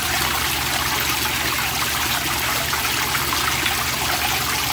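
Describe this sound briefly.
Water pouring steadily from a pipe into a koi tank, splashing and churning the surface.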